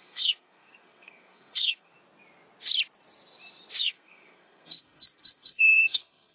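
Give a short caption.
Sparrow singing.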